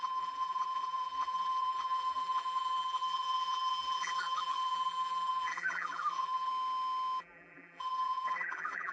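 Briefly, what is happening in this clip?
Digital-mode shortwave radio signal from an Icom IC-R8600 receiver: a steady tone near 1 kHz with regular faint ticks, the tail of an MFSK picture transmission, under a fainter high steady whistle.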